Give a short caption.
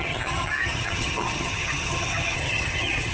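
Chickens clucking and chirping in short calls.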